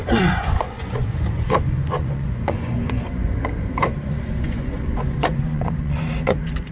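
Scattered light clicks and taps from a piece of vinyl siding being handled and traced along with a pencil, over a steady low hum.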